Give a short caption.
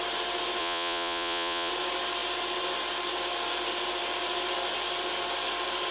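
DeWalt benchtop thickness planer running with a steady pitched whine.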